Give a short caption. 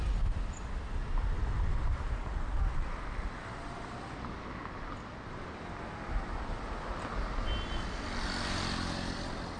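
Street traffic with cars and motorcycles passing, and gusty wind rumbling on the microphone.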